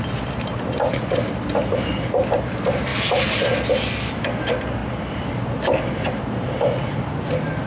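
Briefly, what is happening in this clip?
Scattered light metallic clicks and knocks, with a couple of brief scraping sounds, from a new boat trailer axle and wheel hub being handled and worked into position over a bottle jack.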